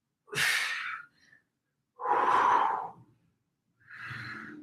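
A man breathing hard with effort while holding a core exercise: three audible breaths a little under two seconds apart, the last one quieter.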